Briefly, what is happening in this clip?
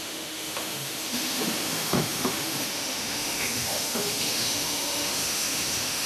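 CNC milling machine running inside its enclosure: flood coolant spraying with a steady hiss over the machine's running hum, with occasional sharp clicks. The sound shifts abruptly a few times.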